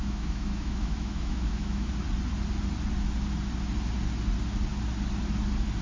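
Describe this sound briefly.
A steady low hum with an even hiss over it, unchanging throughout, with no distinct knocks or voices.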